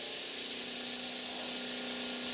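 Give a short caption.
A compressed-air jet hissing loudly and steadily, driving a crude finned Tesla turbine made of hard-disk platters to spin fast with no load.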